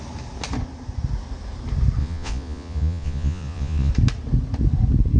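Sewer inspection camera's push cable being pulled back and fed onto its reel: an uneven low rumbling with a sharp light click every second or two.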